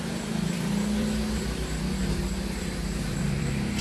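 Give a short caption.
A motor engine running steadily, a low hum whose pitch drifts slightly.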